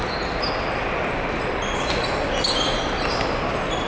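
Table tennis balls clicking off paddles and tables: sharp, ringing ticks scattered through, the loudest about two and a half seconds in and just before the end. Under them runs the steady hum of a large hall with many games going on.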